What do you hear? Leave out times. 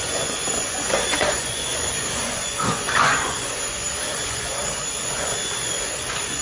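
WAP stick vacuum cleaner running steadily with a constant high whine as its floor nozzle is pushed over tile.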